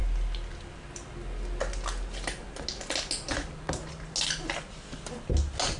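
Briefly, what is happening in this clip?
Green pudding water slime being squished and pressed by hand, giving irregular sticky pops and crackles.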